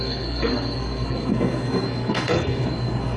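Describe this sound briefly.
Café counter work sounds: a few sharp knocks and clatters of equipment over a steady low machine hum.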